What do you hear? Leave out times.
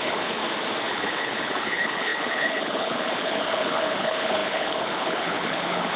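O gauge electric model train running on a three-rail layout: a steady whirring, rushing noise of the locomotive's motor and wheels on the track, with a faint wavering hum.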